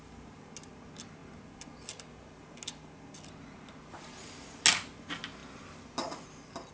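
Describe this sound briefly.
Light, irregular clicks and taps of a small hand tool against the parts of an opened smartphone during reassembly.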